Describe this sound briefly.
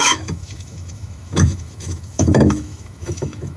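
Handling clicks and knocks of a plastic drain valve lever on a caravan's onboard water tank being pulled and worked by hand.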